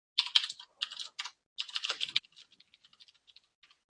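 Typing on a computer keyboard: a quick run of faint key clicks over the first couple of seconds, then a few sparser, fainter clicks.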